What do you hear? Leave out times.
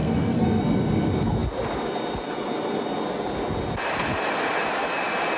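Airliner engines heard from inside the cabin as the plane rolls along the ground after landing: a steady rumble with whining tones that slowly fall in pitch.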